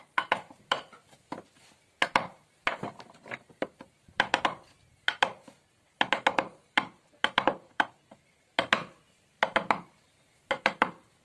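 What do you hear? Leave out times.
Wooden mallet striking a carving chisel as it cuts into a wooden panel.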